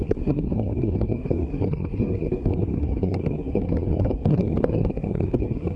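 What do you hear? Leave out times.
Heavy wind noise on the microphone of a motorcycle riding at road speed, over the running of a 2016 BMW K1600 GTL's inline-six engine. A thin high whine creeps slowly up in pitch.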